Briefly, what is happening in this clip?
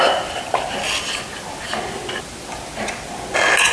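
A small steel square and pencil clicking and tapping against a wooden board as a baseline is drawn around it with the pencil. Scattered light ticks.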